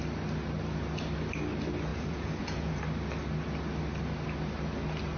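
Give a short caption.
A monkey eating with its fingers: soft, wet chewing and small clicks as it picks rice off a plastic plate.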